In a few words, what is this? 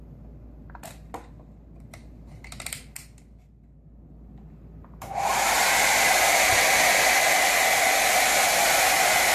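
hair dryer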